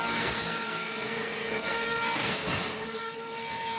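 Small combat robots fighting: a steady, high motor whine from a spinning weapon, broken by several sharp hits and clatters as the robots and loose parts strike each other, two of them close together a little past halfway.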